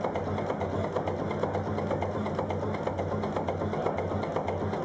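Old multi-cylinder marine diesel engine with open rocker gear running steadily: a rapid, even mechanical clatter over a low hum.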